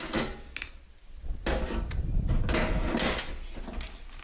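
Power drill turning a hole saw through the sheet-steel top of a fuel tank, the teeth grinding and rattling against the metal in uneven bursts over the steady drill motor.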